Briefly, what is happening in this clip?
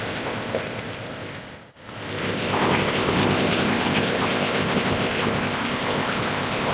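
Waterfall.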